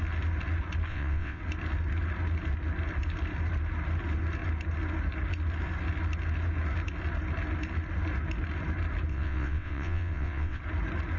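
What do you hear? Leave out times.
Steady, loud rumble of wind and road vibration on a seat-post-mounted GoPro Hero 2 as the bicycle rolls along.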